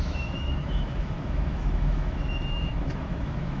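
Steady low background rumble, with two faint, brief high whistling tones about half a second and two and a half seconds in.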